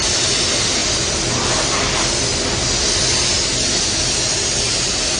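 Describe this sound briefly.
Steady hiss of compressed air from a blow gun, blowing dust off a car body panel before painting, over the rush of the spray booth's ventilation.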